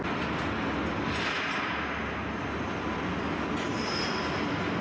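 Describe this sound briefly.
Steady machinery rumble and hiss.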